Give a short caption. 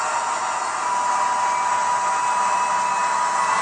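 Simulated diesel engine sound from the Zimo sound decoder of a TT-scale ČSD class 754 locomotive model, played through its small speaker: a steady whirring hiss with a thin, held whistling tone.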